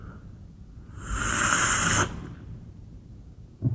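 A person taking a lung hit from a vape: one loud, breathy hiss of vapour being blown out, starting about half a second in and lasting just over a second, after a faint short breath.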